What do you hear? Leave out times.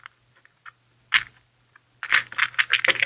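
A small plastic crayon box being opened and handled: sharp clicks of the plastic case and light rattling of the mini crayons inside, in short bursts with pauses between.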